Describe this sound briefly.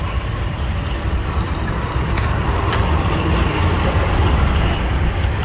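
Axial SCX10 II radio-controlled rock crawler working over rocks.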